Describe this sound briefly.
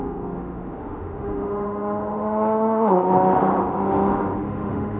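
Nissan 300ZX Z32's twin-turbo V6 heard from inside the cabin on a spirited drive.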